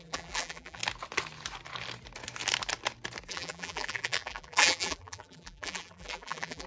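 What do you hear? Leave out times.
Blind-box toy packaging being opened by hand: wrapping crinkling and crackling in irregular handling noises.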